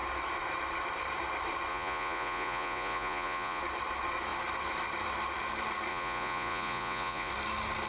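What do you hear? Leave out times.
Engine idling steadily.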